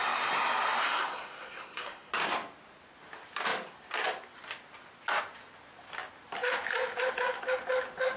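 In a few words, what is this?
clamp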